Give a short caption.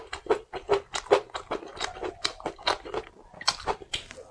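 A person slurping noodles from a bowl of broth, with wet chewing and many short mouth clicks in between.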